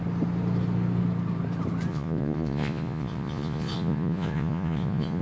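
Pickup truck towing a trailered jon boat on the road: a steady engine and road hum with a few scattered rattles and knocks from the boat and its gear bouncing on the trailer.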